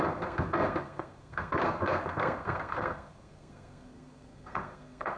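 Hand-turned pepper mill grinding black pepper over raw pork, in two bursts of rapid clicking about a second and a half each, followed by a couple of lighter knocks near the end.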